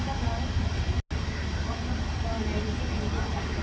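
Outdoor background of faint, indistinct voices over a steady low rumble, with a brief gap about half a second in.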